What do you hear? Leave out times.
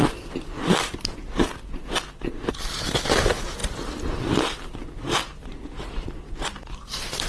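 Close-miked crunching and chewing of packed shaved ice: irregular crisp bites and crunches as powdery ice is bitten off and chewed.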